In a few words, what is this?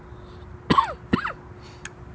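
human voice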